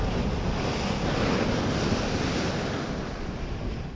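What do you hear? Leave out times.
Heavy storm surf breaking and rushing up onto beach stairs, a loud, steady wash of noise.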